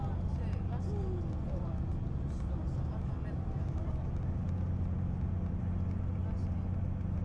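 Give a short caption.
Steady low engine and road drone of a moving bus, heard from inside the cabin.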